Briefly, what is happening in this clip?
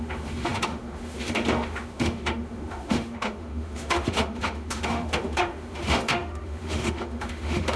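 Front-loading washing machine's stainless steel drum being spun by hand with a single towel inside, turning with a low rumble and irregular clicks and knocks.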